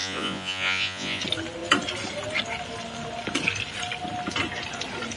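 Batter-coated eggplant slices deep-frying in hot oil in a black iron kadai: a steady sizzling and bubbling with scattered crackles. A metal spatula knocks against the pan a few times as the pieces are turned.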